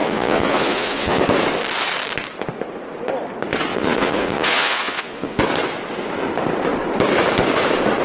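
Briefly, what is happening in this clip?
Aerial consumer fireworks going off in quick succession: many sharp bangs and pops over a dense crackle that swells and fades several times.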